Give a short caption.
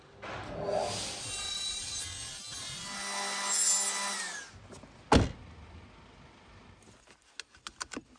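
A run of car sounds.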